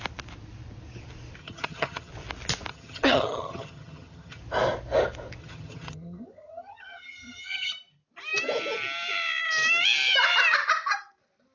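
A tabby house cat yowling at another cat outside the window: a rising call, then one long wavering yowl of about three seconds, a territorial caterwaul. Before it, soft taps and rustling with a couple of short louder sounds as sphynx cats paw about.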